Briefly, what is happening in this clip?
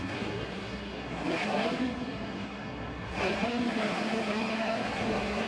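A line of dirt bikes revving at the starting gate.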